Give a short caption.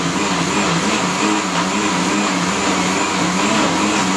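Countertop electric blender running, blending fruit, yogurt and milk into a smoothie.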